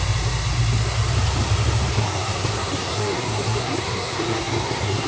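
Cab of a GMC truck rolling slowly, with a steady engine hum and road noise. The deepest rumble eases off about a second in.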